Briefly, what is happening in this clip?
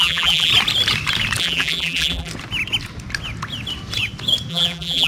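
A group of ducklings peeping continuously, a dense stream of short, high-pitched calls.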